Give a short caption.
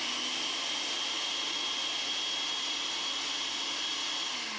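Countertop blender pureeing vegetables.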